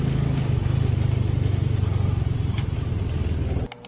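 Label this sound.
dog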